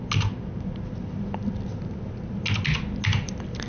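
Keys being typed on a computer keyboard: one keystroke just after the start, then a quick run of several keystrokes about three seconds in.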